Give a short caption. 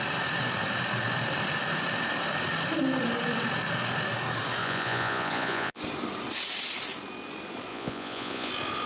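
Handheld mini gas torch on a butane canister burning with a steady hiss while brazing a leaking copper tube of a window air conditioner.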